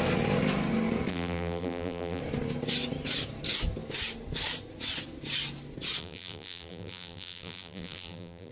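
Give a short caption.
A rake scrapes leaves and grit across concrete pavement in separate strokes.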